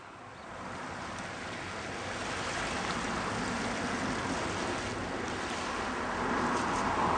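Surf washing onto a rocky shore with wind buffeting the microphone, an even rushing noise that builds gradually louder.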